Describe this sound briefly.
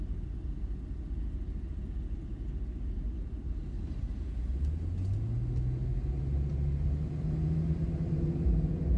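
Ford Excursion's 6.8-litre V10 engine on the move.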